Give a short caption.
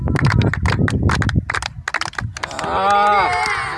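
Soccer ball being juggled.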